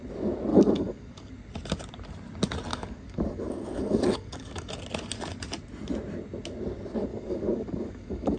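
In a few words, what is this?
handling noise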